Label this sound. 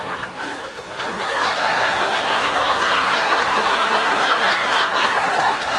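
crowd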